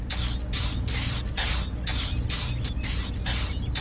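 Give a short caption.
Small trowel spreading and smoothing wet concrete.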